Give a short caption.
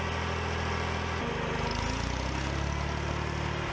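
Oliver OC46 crawler loader's carbureted engine running after a carburetor cleaning and new bowl gasket. Its speed changes several times, rising and falling in smooth glides before settling again.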